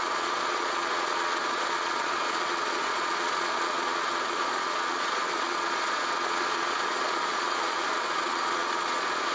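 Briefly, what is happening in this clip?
Film projector running steadily: an even mechanical whirr with a constant high hum, and no other sound over it.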